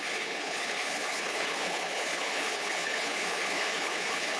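Vibratory rock tumbler running steadily: the hum of its motor under the noise of the rocks and media shaking in the bowl.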